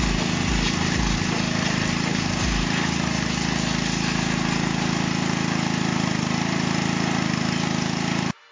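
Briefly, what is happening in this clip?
Pressure washer running steadily, its high-pressure jet spraying a greasy manual transmission case, with a hiss of spray over the machine's steady running.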